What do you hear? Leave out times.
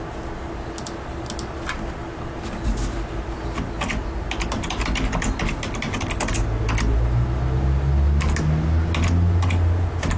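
Computer keyboard typing.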